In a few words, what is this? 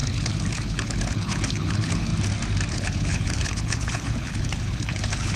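water splash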